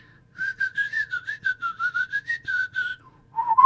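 A man whistling a short, wandering tune. It stops just after three seconds and starts again a little lower about half a second later.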